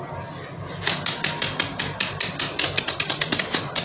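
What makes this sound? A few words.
clicks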